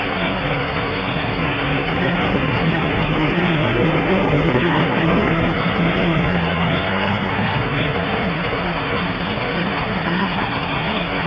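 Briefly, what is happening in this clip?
Blade 180 QX quadcopter's motors and propellers buzzing steadily at close range, with a dense rushing noise over the buzz. The pitch wavers slightly as the drone flies.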